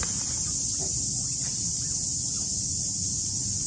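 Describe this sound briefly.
Steady high-pitched chorus of forest insects.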